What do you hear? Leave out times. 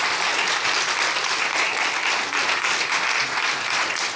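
Audience applauding steadily.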